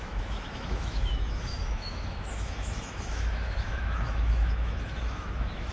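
Wind rumbling on the microphone, with a few faint, short, high bird chirps.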